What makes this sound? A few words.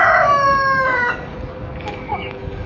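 rooster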